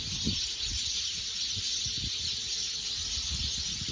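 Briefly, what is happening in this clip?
A steady, high-pitched insect chorus.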